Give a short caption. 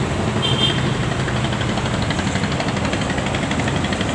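Steady low rumble of distant road traffic, motorbikes and cars.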